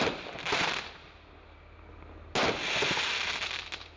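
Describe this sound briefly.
Tornado Power 70-shot fireworks cake firing.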